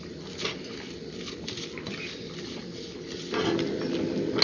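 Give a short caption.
A metal spoon tossing a chive and carrot salad in a stainless steel pot, with light scraping and clinks.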